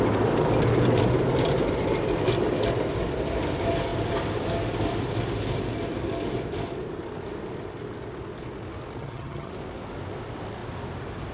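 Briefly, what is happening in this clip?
Tatra T4SU tram rolling away past close by.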